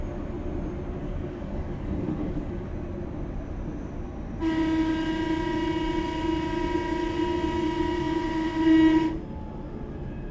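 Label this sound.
train horn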